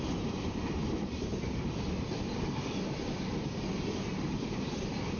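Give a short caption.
Electric locomotive horns.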